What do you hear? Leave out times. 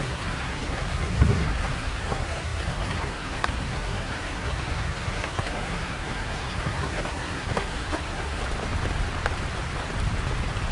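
Heavy rain falling steadily on a canvas tent, with scattered individual drop ticks.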